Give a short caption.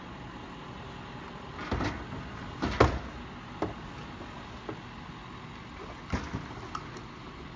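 Garbage truck running steadily.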